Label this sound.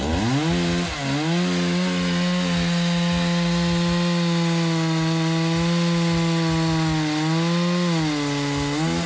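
chainsaw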